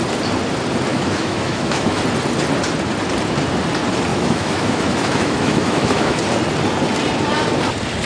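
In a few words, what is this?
wind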